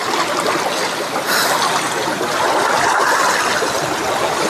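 Sea waves washing and lapping against coastal rocks, swelling a little about three seconds in.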